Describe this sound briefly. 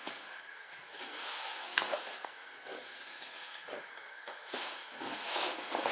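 Shuffling and rustling of a body and hands moving over a vinyl-covered folding exercise mat as a person shifts and positions his legs, with a few sharp taps and clicks.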